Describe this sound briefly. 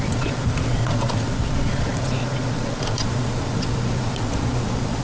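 Scattered light clicks of a computer keyboard and mouse in use.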